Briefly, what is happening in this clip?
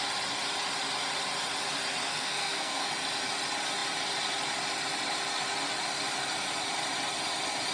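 Dremel rotary tool running steadily while its thin bit cuts away the plastic of a DS1216 chip socket, together with the constant rush of a dust-extraction vacuum hose held at the work.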